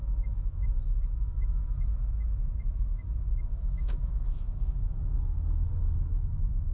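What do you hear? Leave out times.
Inside the cabin of a 2012 Renault Sandero Stepway in slow stop-and-go traffic: a steady low rumble of engine and road, with the engine note rising and falling as the car pulls away and slows.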